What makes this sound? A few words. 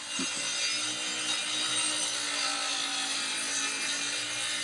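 power saw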